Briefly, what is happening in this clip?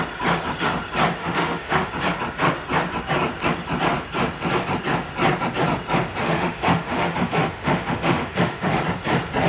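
Double-headed steam passenger train, LSWR O2 tank engine W24 leading and T9 4-4-0 No. 30120 behind, approaching and passing with rapid regular exhaust beats that grow steadily louder.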